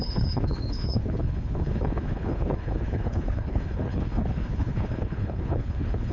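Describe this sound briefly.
Wind rushing and buffeting over the microphone of a camera riding along with a road bike at speed.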